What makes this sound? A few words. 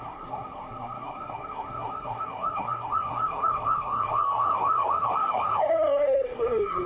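siren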